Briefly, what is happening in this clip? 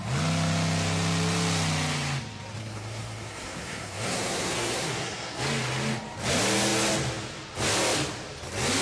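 Illuminator monster truck's engine revving hard, its pitch climbing and dropping with each stab of the throttle.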